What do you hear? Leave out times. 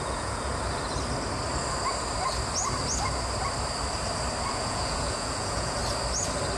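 Outdoor evening chorus of insects, a steady high-pitched trilling drone.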